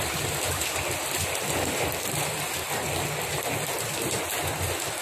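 Rain falling on a wet road covered with shallow rainwater: a steady hiss of many small drops.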